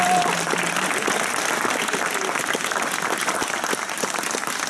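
Audience applauding steadily, with the band's last held notes ending within the first second.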